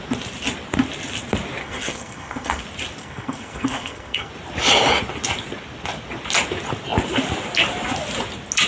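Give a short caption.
Rice, dal and cabbage curry being mixed by hand on a steel plate and eaten, with chewing. Short, irregular clicks and wet smacks, faint throughout.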